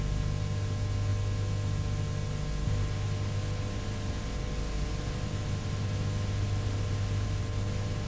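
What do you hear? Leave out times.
Steady hiss with an electrical hum on a blank stretch of an analog video transfer: no programme sound, only noise.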